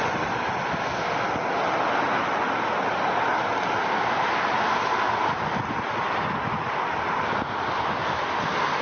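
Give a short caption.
Steady motorway traffic noise: the rush of tyres and engines of cars and double-decker coaches passing on a multi-lane highway.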